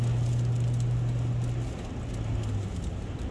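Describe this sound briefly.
Inside the cab of a Toyota Tundra driving down a highway: the engine hums low and steady under the rush of road and wind noise.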